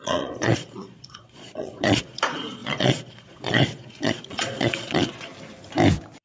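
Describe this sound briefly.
A run of different animals' calls edited one after another, each clip cutting off abruptly into the next.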